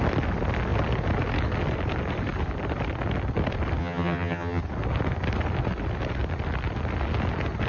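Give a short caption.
Wind buffeting the microphone on a Yamaha R15 V3 sport bike riding at speed.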